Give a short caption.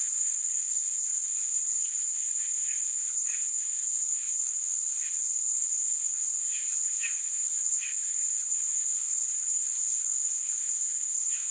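A steady, high-pitched chorus of insects trilling without a break.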